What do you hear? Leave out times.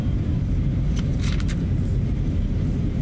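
Airbus A320 cabin noise in flight: the steady low rumble of the engines and the air rushing past the fuselage.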